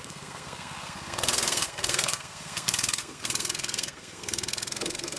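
Go-kart's Predator 212 single-cylinder four-stroke engine running under throttle, a rapid steady pulsing with louder stretches in the middle as it pulls the kart along.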